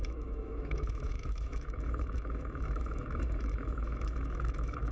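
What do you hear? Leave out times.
Steady wind rush and rumble from riding a bicycle, heard on a bike-mounted GoPro Hero3's microphone, heaviest in the deep low end.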